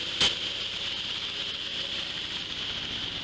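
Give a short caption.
Coffee huller (dry-coffee husking machine) running steadily while hulling dried coffee: an even, loud mechanical noise with a strong hiss.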